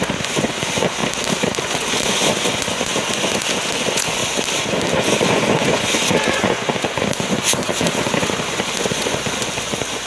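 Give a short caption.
Kimbolton Fireworks Jumping Jelly Beans ground fountain firing.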